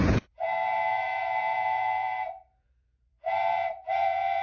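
Loud noisy crash-footage audio cuts off abruptly about half a second in. It is followed by a multi-tone train horn sounding three steady blasts: one long, one short, then another longer one.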